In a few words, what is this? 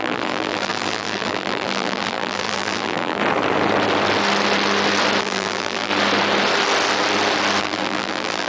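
RC plane motor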